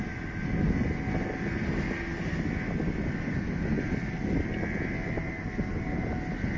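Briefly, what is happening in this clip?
Sea surf breaking and washing over a rocky breakwater, with strong wind buffeting the microphone.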